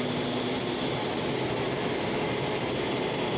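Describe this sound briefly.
Steady jet engine noise from aircraft running.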